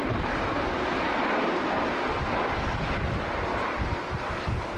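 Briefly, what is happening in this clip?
Jet engine noise from a Boeing 737-800's CFM56 turbofans as the airliner rolls along the runway.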